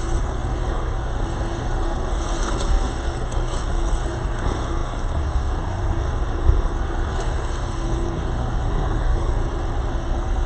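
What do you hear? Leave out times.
Hands handling a wreath of deco mesh and tinsel branches.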